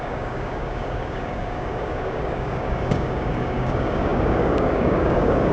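Boeing 787-9 jet engines at takeoff power as the airliner climbs away: a steady, low, rushing jet noise that swells louder about two-thirds of the way through.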